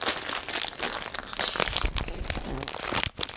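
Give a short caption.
Plastic packaging crinkling and rustling as it is handled and pulled open, a continuous dense crackle of small sharp crinkles.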